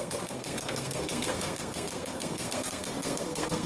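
Footsteps of a marching procession on a cobblestone street: many sharp, irregular clicking taps, several a second, over a faint low murmur of the crowd.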